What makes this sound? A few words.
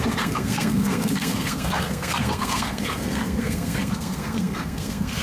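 dog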